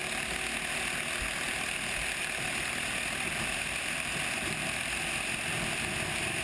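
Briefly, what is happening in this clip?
Racing kart engine heard from the driver's seat, running hard around a circuit, its pitch rising and falling with the throttle through the corners.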